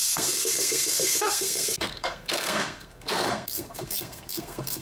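Steady hiss of a suction tool drawing power-steering fluid out of the pump, cutting off abruptly about two seconds in. Then scattered clinks and knocks of tools on metal, with a run of quick clicks near the end.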